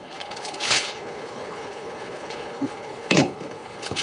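Water at a rolling boil in a pot on a gas hob, a steady bubbling hiss, with the crinkle of a plastic boil-in-bag handled about a second in and again just after three seconds.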